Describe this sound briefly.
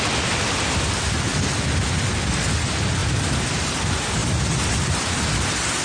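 Steady hiss of heavy rain.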